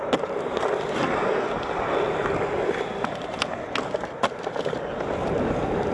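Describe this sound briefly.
Skateboard wheels rolling on a concrete skatepark, a steady roll with a dozen or so sharp clacks scattered through as the board's trucks and tail hit the concrete and its edges.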